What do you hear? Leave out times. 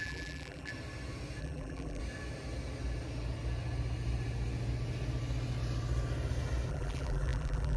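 EMD F40PH-3C diesel locomotive running loud.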